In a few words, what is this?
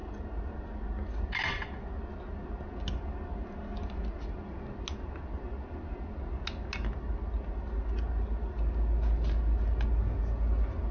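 tool handling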